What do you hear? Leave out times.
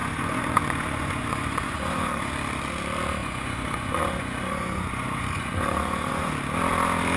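Dirt bike engine revving up and easing off as it is ridden around a motocross track, heard from the rider's helmet.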